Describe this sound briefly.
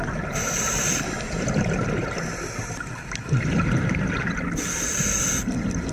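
Scuba diver breathing through a regulator underwater.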